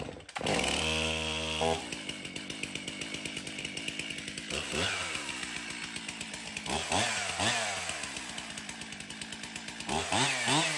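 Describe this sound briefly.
Stihl MS 362 two-stroke chainsaw being pull-started: a few light handling clicks.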